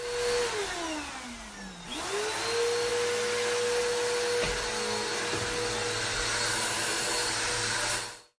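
Vacuum cleaner running with a steady whine. About a second in, its pitch and level slide down, then about two seconds in it climbs quickly back to full speed. The sound cuts off suddenly near the end.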